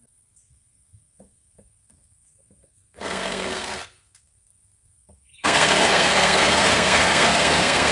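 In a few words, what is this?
power drill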